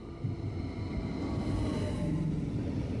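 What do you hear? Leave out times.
TILO ETR 524 (Stadler FLIRT) electric train running into the platform and past at close range.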